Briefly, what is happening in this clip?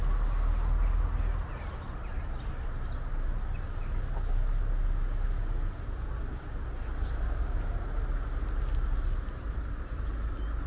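Small birds chirping in short high calls over steady outdoor ambience.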